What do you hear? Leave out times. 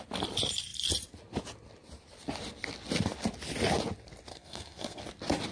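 Packing tape on a cardboard shipping box being slit and torn open: irregular scraping and ripping strokes with short pauses between them.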